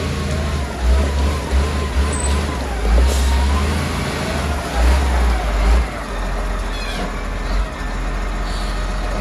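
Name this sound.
wheel loader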